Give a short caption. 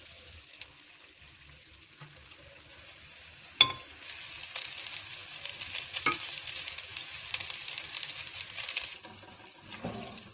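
Egg fried rice sizzling in a metal pot while a spoon stirs and scrapes it, with rapid sharp knocks of the spoon against the pot.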